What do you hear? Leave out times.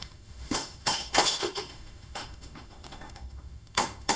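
Metal tongs clinking and scraping against an iron wood stove and a metal samovar as hot coals are lifted out of the firebox.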